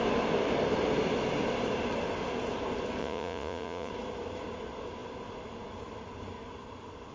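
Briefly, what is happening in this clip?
An NS Mat '64 'Plan T' electric multiple unit pulls away from a station.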